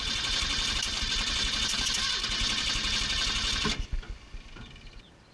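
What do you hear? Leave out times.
A 1965 Ford Fairlane's starter cranking the engine in long stretches, with several sharp cracks along the way.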